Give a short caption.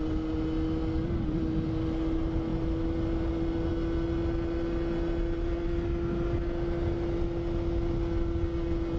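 Rieju MRT 50 motorcycle's two-stroke 50cc single (Minarelli AM6) with its derestricted stock exhaust, running at a steady cruise with a high, buzzing engine note that slowly climbs in pitch.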